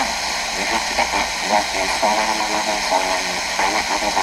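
Steady hiss of a weakly received FM radio station, with a man's talk-radio voice faint and muffled beneath the static.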